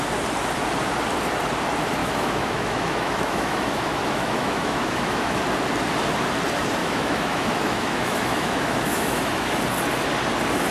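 Steady rush of wind and water along the shore, with the low rumble of a passing lake freighter mixed in.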